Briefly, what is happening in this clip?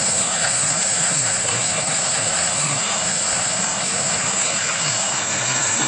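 Stream water flowing and splashing over a low rocky cascade.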